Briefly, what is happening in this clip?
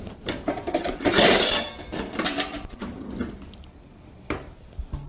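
Metal platters and pans clattering and knocking while one is pulled out of a low kitchen cabinet.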